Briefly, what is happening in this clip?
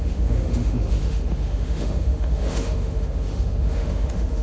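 Steady low rumble of a moving vehicle heard from inside its cabin, the road and engine noise of driving a rough, bumpy mountain road.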